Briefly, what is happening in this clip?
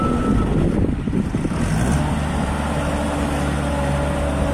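Diesel engine of a 2008 JCB Midi CX compact backhoe loader running while the machine is driven, its note stepping up and down, with a few sharp knocks along the way.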